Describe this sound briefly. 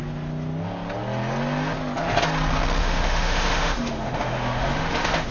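Turbocharged 363 small-block Ford V8 in a 1970 Ford F-100 pickup, idling with a steady low rumble.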